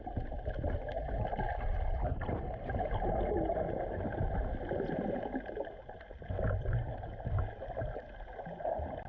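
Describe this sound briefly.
Muffled underwater sound picked up by a camera below the surface: water gurgling and rushing as snorkelers kick and release bubbles.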